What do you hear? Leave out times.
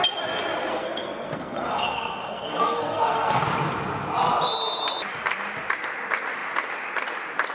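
Indoor volleyball game.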